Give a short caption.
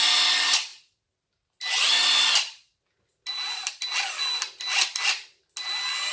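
Parkside PASSK 20-Li cordless impact wrench running free with no load, trigger pulled several times.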